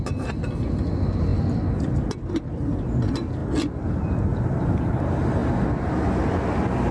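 Steady rumble of road traffic, with a few light clicks in the first four seconds; the noise grows a little brighter about halfway through.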